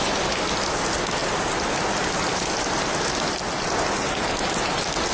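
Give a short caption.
Steady rain falling: a constant hiss with scattered sharp ticks of drops striking.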